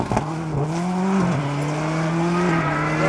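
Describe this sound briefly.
Rally car engine at high revs through a corner.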